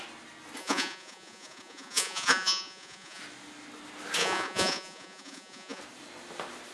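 Metal hand tools clinking and clattering as they are rummaged through and a pair of vise-grip locking pliers is picked out, in three short spells of clanks with a little ringing.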